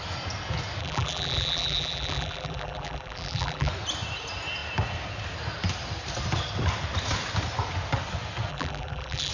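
Volleyball gym din: volleyballs being hit and bouncing off the court floor as scattered sharp knocks, over a steady murmur of voices in a large echoing hall. Two short high squeaks come about 1.5 s and 4 s in.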